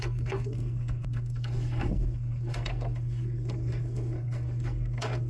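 Scattered light clicks and handling knocks of hands working the wires of a doorbell transformer, with a somewhat louder fumble about one and a half seconds in, over a steady low hum.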